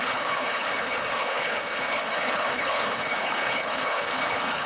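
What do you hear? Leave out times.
Circa 1948 Gorton 8-1/2D milling machine taking a cut across an aluminum casting: the spindle and cutter run with a steady, even cutting noise, carrying a few steady high whines.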